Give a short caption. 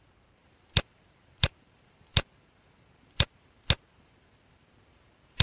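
Computer mouse button clicking.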